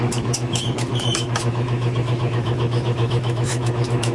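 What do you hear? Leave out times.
Metal spoon clicking and scraping against an aluminium wok as a chicken-and-vegetable stir-fry is stirred, over a steady low hum.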